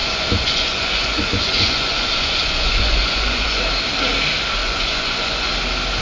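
Steady background hiss with a low hum underneath and a few faint light ticks: room and microphone noise in a pause between words.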